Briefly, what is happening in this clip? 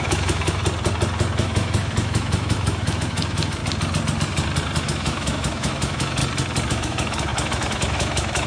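Husqvarna dirt bike engine idling with a steady pulsing beat.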